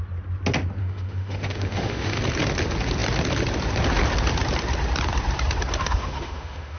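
A flock of racing pigeons taking off from transport crates: a sharp knock about half a second in, then a dense clatter of many wings for about five seconds that fades away, with some pigeon cooing.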